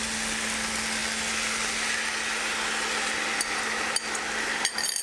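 Noodles and vegetables sizzling steadily in a hot wok as stir-fry sauce is poured in. From about three and a half seconds in, a spoon taps and scrapes against a glass bowl several times.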